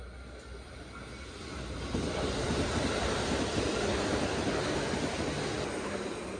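Electric commuter train running into a station along the platform: wheel-on-rail rumble and clatter that swells loud about one and a half seconds in and eases near the end.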